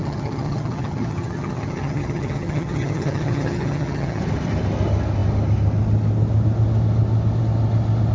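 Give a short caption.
Hind 999 combine harvester running while it harvests wheat, heard close by: a loud, steady engine and machinery drone.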